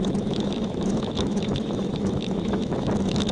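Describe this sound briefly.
Loud, steady rush of wind and road noise on the camera microphone of a road bike riding at speed, with a steady low hum underneath.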